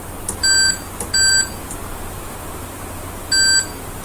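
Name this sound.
multimeter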